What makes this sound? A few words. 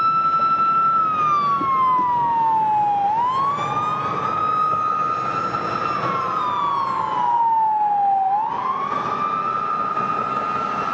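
siren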